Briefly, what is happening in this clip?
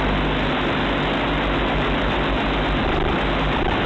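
Model airplane's motor and propeller running steadily in cruise, picked up by the onboard FPV camera's microphone: a constant, loud, distorted drone mixed with wind rush.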